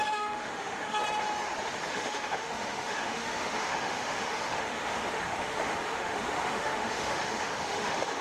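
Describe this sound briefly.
WAP-7 electric locomotive's horn sounding a rapid string of short honks as it approaches.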